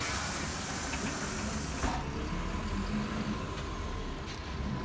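City bus heard from inside: a steady low engine rumble, a hiss of air lasting nearly two seconds that ends in a knock, then a steady whine over the rumble.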